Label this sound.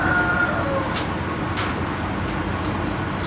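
rooster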